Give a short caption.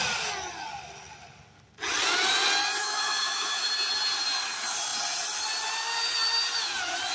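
Electric pole saw running as it cuts into a tree limb.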